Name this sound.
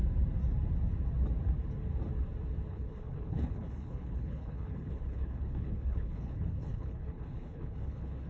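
car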